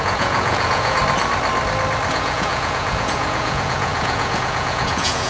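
Truck engine running steadily as the dump truck drives, with a short burst of hiss near the end.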